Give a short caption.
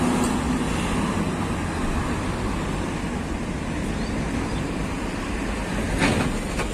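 Street traffic noise.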